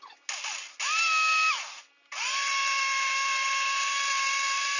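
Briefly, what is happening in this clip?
Imarflex Multi-Blender's motor running with its small glass jar, blending shrimp, fish pellets and water.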